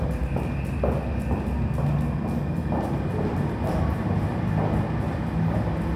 Radio Rijeka, Rijeka, pedestrian passage
Pedestrian passage across/below building of Radio Rijeka.
1 June 2009, 18:20